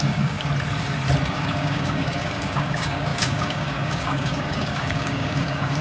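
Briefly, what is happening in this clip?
Water running steadily from a sink sprayer hose into a kitchen sink while a dog is rinsed.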